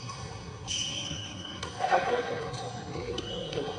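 Badminton doubles rally on an indoor court: sharp racket strikes on the shuttlecock about once a second, with high squeaks from shoes on the court floor.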